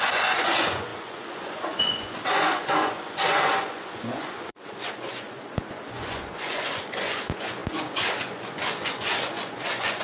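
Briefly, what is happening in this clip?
Irregular scraping and knocking of hand tools on a cement kitchen counter base, with clinks, during countertop masonry work.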